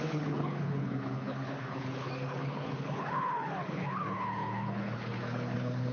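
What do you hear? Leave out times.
Several banger racing cars' engines running hard together, revs rising and falling as they lap the oval.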